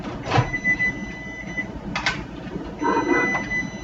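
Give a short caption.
Microwave oven's hum cuts off as its heating cycle ends.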